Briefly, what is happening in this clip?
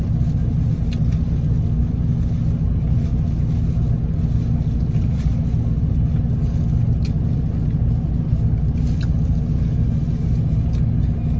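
Steady low rumble of a car's idling engine heard inside the closed cabin, with a few faint clicks of eating now and then.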